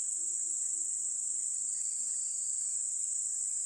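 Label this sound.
insects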